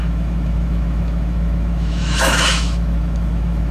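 A steady low hum, with one short breathy whoosh about two and a half seconds in.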